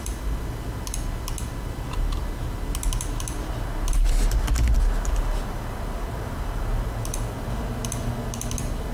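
Computer keyboard being typed on in short, scattered bunches of keystrokes, with a louder, duller bump about halfway through.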